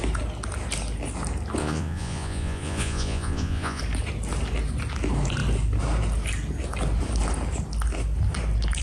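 Soft chewing and crunching of fresh spring rolls with raw lettuce, with irregular small clicks and crackles of food being bitten and handled.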